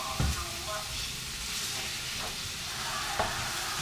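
Minced meat frying in a stainless steel pan with a steady sizzle as it is stirred. The utensil knocks against the pan twice, about half a second in and again after about three and a half seconds.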